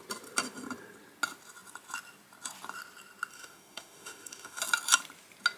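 Scattered light clicks and taps of a clear plastic pot being handled against a glass tarantula enclosure.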